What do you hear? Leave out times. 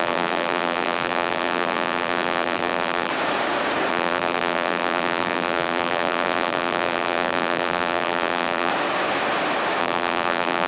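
TEPO-AUTO tunnel car wash machine running: steady hiss of water spray and spinning brushes.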